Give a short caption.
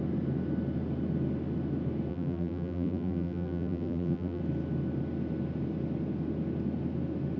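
Steady in-flight cabin noise of a Boeing 737-700, heard inside the cabin beside the wing: the deep drone of its CFM56 turbofan engines and rushing airflow, with a few faint, steady whining tones above it.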